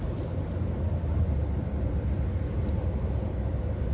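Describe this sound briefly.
Steady low rumble of a car driving, heard from inside the cabin: engine and road noise.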